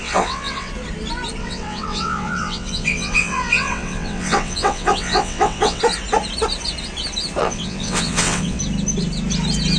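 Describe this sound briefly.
Hen clucking while her newborn chicks peep around her. The chicks' peeps are short, high and frequent.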